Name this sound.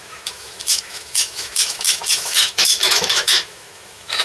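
pipe cutter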